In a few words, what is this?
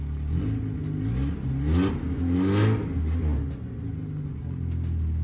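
car engine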